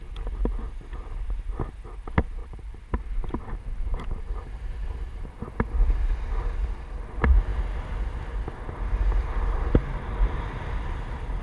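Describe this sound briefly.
Skis running over groomed snow, with a steady rumble of wind on the microphone and scattered scrapes and clicks.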